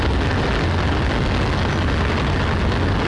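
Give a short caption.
Train running across a steel truss railway bridge, heard from the carriage window: a loud, steady rumble of wheels on rails and the bridge's steelwork, with wind buffeting the microphone.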